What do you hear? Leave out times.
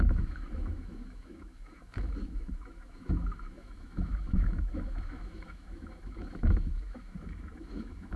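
Water rushing and splashing along the wooden hull of a wa'apa outrigger canoe under sail in choppy sea.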